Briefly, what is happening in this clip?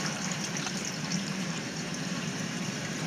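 Water rushing into a wet bench's quick dump rinse (QDR) tank as it fills from the bottom, a steady hiss.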